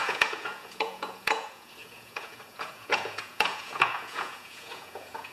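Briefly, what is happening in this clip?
A plastic engine cover being handled and fitted back onto a Kawasaki lawn mower engine: irregular clicks, knocks and clatter.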